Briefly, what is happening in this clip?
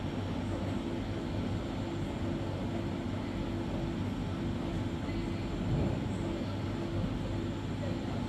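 Electrolux Professional WN6-14 commercial front-loading washing machine turning its drum in the rinse cycle, with the wet load tumbling: a steady mechanical hum.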